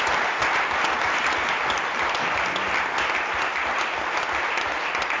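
A large audience applauding steadily, a dense mass of hand claps.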